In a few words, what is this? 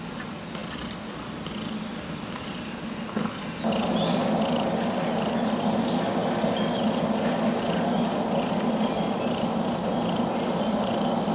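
cat purr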